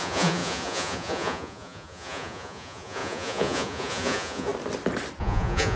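Nylon puffer jacket rustling as it is zipped up and the collar settled. Near the end a steady low outdoor background noise comes in, with one sharp click.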